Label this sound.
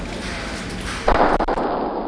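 slam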